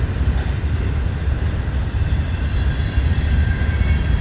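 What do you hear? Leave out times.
Freight train's autoracks and boxcars rolling past at close range: a steady low rumble of steel wheels on rail.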